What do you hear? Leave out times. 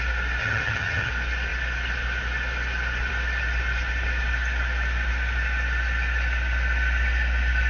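Steady low hum with a fainter, steady higher whine above it: the running noise of the fish tank's water circulation equipment, heard through an underwater camera housing.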